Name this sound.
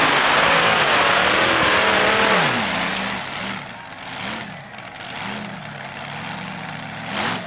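tractor engine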